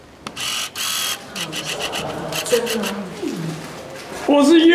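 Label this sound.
voice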